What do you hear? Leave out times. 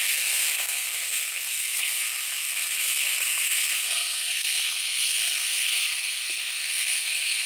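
Prawns sizzling as they hit hot oil in a metal kadai.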